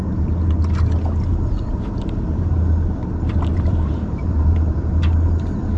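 A boat motor running with a steady low hum, with a few faint clicks over it.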